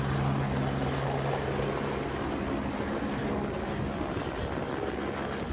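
Light single-rotor helicopter lifting off and climbing away, its rotor and turbine engine running with a steady low hum under heavy rotor noise.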